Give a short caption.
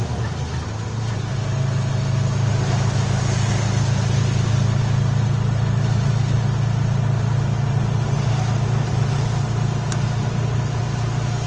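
Steady low drone of a moving vehicle's engine, heard from inside, driving along a rain-wet road.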